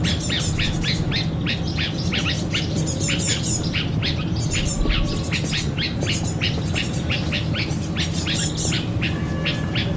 loading... - Jerusalem Botanical Gardens
Birds and frogs at the Jerusalem Botanical Gardens
מחוז ירושלים, ישראל, April 2018